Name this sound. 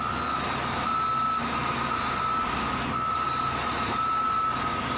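reversing alarm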